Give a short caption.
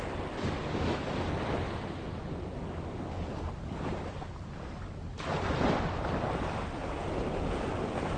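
Small ocean waves breaking in the shallows and washing up the sand.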